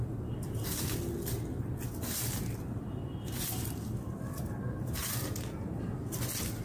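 Dry leaf litter rustling and crackling as a male common blackbird forages, tossing leaves aside with its beak: short irregular rustles, roughly one a second.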